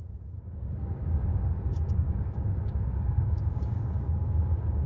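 Steady low rumble of a car heard from inside its cabin, with a few faint light clicks.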